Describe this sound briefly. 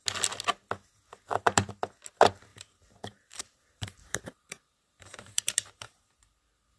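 Small plastic Lego pieces clicking and clattering as a minifigure is pressed together and its accessories are set down on a Lego baseplate.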